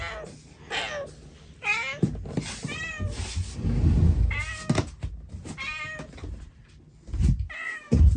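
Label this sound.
cat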